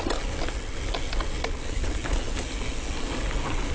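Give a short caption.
Mountain bike ridden over a rough climbing trail: steady rumbling noise with frequent sharp clicks and knocks as the bike rattles over the ground.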